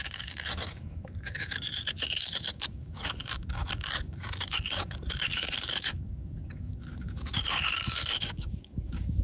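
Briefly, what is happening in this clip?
Knife scraping out the inside of a raw peeled potato to hollow it for stuffing.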